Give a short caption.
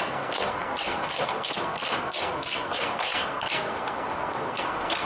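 Ratchet wrench clicking in short back-and-forth strokes while a subframe bolt on a dirt bike is undone.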